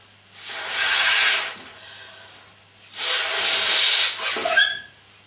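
Two long breaths blown into a latex balloon, inflating it by mouth, each a breathy rush of more than a second. The second ends in a short rising squeak from the balloon, and a short thump follows near the end.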